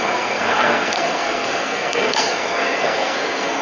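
Café room tone with a steady background hum, broken by a small click about a second in and a sharper plastic click about two and a half seconds in as a plastic straw is pushed through the domed lid of a milkshake cup.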